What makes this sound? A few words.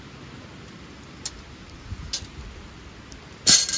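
grill grate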